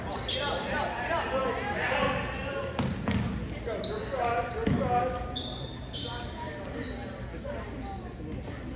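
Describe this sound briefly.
A basketball bouncing on a hardwood gym floor with sneakers squeaking, during a game, amid indistinct voices of players and spectators, all echoing in the large gym.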